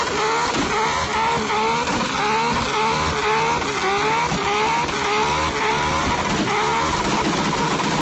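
Tuned Toyota Supra doing a burnout: rear tyres spinning and squealing on the pavement while the engine is held at high revs, its pitch sweeping up again and again about twice a second. Loud throughout.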